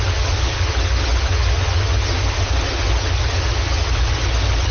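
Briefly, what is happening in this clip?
Loud, steady static-like hiss with a low hum underneath, unchanging throughout.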